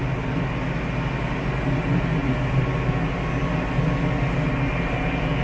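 Massey Ferguson 4707 tractor's diesel engine running steadily under way, heard from inside the cab.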